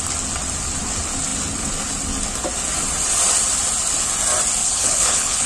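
White pea and potato curry sizzling in an open metal kadai over a gas flame, with a spoon scraping and stirring through it from about halfway. A sharp clink of the spoon against the pan near the end.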